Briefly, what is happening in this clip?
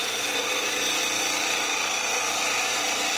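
Wood lathe running while a hand-held turning tool cuts green arbutus, a steady scraping of wood shavings over the lathe's hum.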